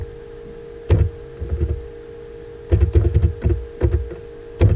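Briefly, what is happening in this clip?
Typing on a computer keyboard, in short bursts of key clicks with brief pauses between them, over a steady low hum.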